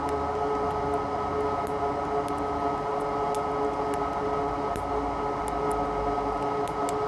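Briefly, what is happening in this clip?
Steady hum of a small fan-driven machine on a repair bench, holding several fixed tones, with a few faint clicks and taps.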